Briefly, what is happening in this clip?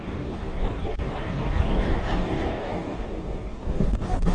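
DRS Class 66 diesel locomotive running light engine.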